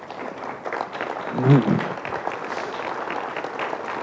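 Audience applauding, a steady patter of many hands clapping, with a short call from one voice partway through.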